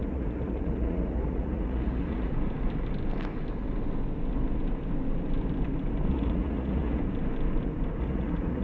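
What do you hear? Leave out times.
Steady engine and road noise heard from inside a car's cabin while it drives slowly along a street.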